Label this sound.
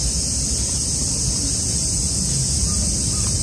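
insects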